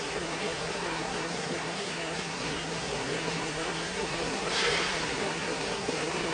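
A steady mechanical hum holding one low tone with fainter overtones, with a brief rush of hiss about four and a half seconds in.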